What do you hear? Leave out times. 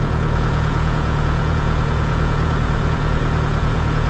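Kubota compact tractor's diesel engine idling steadily.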